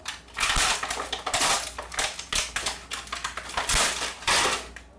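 A hardened sheet of glass candy (cooked sugar) cracking and snapping as it is pried off crinkling aluminium foil: a quick, irregular run of sharp crackles that dies away near the end.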